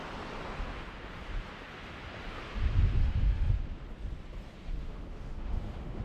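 Strong wind buffeting the microphone in uneven low rumbling gusts, heaviest about two and a half seconds in, over a steady hiss.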